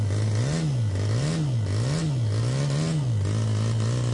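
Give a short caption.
Musa FV1A 7cc single-cylinder four-stroke model engine running, raspy.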